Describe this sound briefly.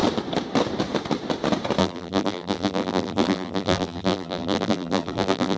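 Aerial fireworks display, with many shells bursting in rapid, unbroken succession in a dense barrage of bangs.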